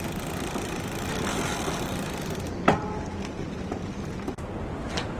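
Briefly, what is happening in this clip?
Paraffin-and-PTFE-waxed bicycle chain running over the rear cassette and derailleur pulleys as the drivetrain turns: a steady, quiet whirr, lovely and smooth.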